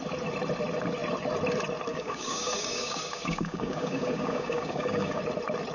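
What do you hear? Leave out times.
Scuba diver breathing through a regulator underwater.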